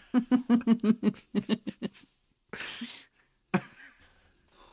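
A person laughing, a quick run of short pitched 'ha' pulses lasting about two seconds, then a breathy gasp and a single click.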